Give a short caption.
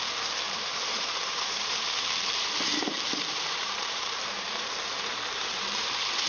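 Steady sizzling hiss from sauce and vegetables frying in a hot steel wok under a layer of crushed fried noodles.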